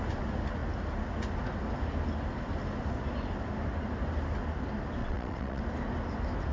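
Inside a moving bus: a steady low engine drone and road noise from the bus driving at speed, with a few faint ticks.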